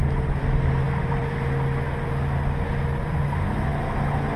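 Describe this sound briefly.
A small fishing boat's engine running under way.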